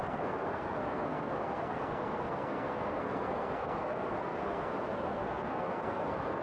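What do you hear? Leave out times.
Steady, soft white noise: a smooth, even hiss with little treble and no separate drops or clicks.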